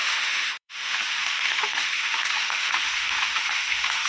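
Heavy rain falling steadily, a dense hiss with fine crackling patter of drops, broken by a brief complete dropout just under a second in.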